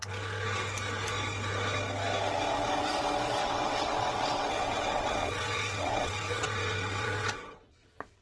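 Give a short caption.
Electric woodworking machines running and cutting plywood in three short takes, each with a steady motor hum and whine, split by two brief near-silent breaks. The first two takes are a drill press working a plywood piece.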